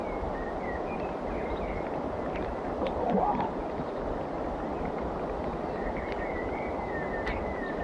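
Steady outdoor noise of rain and the river, with small birds chirping in two short spells and a few sharp ticks. About three seconds in there is a brief splash as the landing net with the barbel is lifted out of the water.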